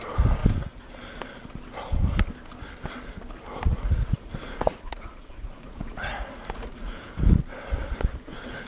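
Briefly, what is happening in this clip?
Mountain bike riding fast over a rough dirt trail: a continuous rattle and rumble from the bike, broken by irregular heavy thumps as it hits bumps, with the rider breathing hard.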